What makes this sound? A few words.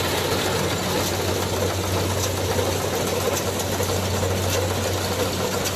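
combine harvester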